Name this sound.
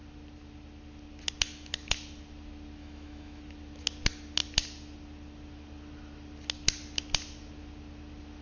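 click pen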